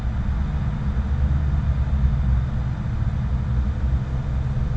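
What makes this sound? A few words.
rumble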